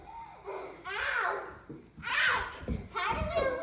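Children's voices shouting and squealing in short high-pitched calls, about one a second, as they wrestle over scarves in a tug-of-war, with a low thump a little before the third second.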